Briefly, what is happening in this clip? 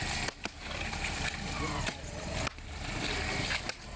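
Wind buffeting an open microphone: a heavy, uneven low rumble broken by frequent crackles and knocks.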